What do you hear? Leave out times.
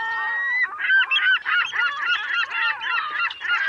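A flock of birds honking. A few loud, buzzy calls open it.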